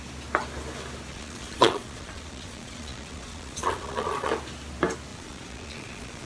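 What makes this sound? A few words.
cardboard box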